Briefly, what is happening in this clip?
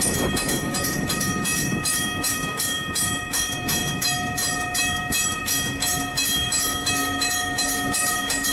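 A grade-crossing warning bell rings in rapid, even strokes while an EMD GP18 diesel locomotive approaches on the track.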